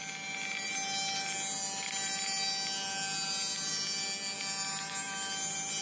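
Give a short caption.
Woodworking power tool cutting wood: a steady motor whine over the rasp of the cut.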